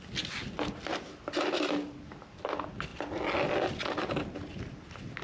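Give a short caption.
Kitchen knife tapping and scraping minced onion across a cutting board: several sharp knocks.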